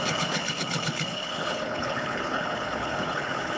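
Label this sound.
lathe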